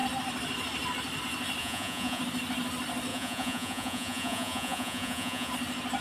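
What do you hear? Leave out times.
Circular sawmill machine and its drive running steadily, a continuous even hum with no starts, stops or changes in pitch.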